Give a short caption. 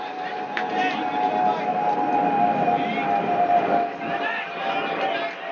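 Open-air ambience of voices and scattered sharp clicks.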